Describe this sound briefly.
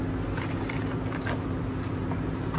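Graham crackers being handled, snapped to size and set onto pudding in a glass baking dish, with scattered sharp clicks and rustling of the plastic cracker sleeve, over a steady low hum.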